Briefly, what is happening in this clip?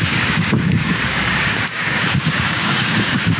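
Wind buffeting and handling noise on a handheld phone's microphone, an uneven low rumble under a steady hiss, with a couple of brief knocks.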